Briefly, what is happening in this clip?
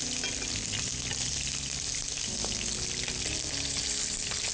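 Mackerel pieces frying in hot olive oil in a pan, giving off a steady sizzle as the skin sears and the fish releases its fat. A few sharp clicks of the metal fork and spoon against the pan come through as the pieces are turned.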